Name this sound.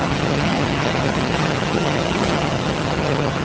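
mountain bike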